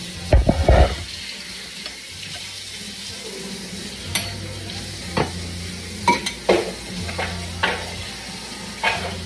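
Metal spoon clinking against a glass bowl while scooping and spreading tomato sauce onto pizza dough: a quick cluster of louder knocks about half a second in, then single clinks every second or so.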